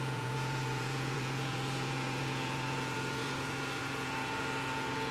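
A steady mechanical hum: a strong low drone with a few faint steady higher tones, unchanging in level.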